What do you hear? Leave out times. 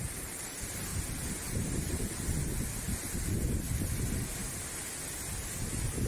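Waterfall in heavy flow, water pouring and crashing onto rock: a loud, steady rush with an uneven low rumble underneath.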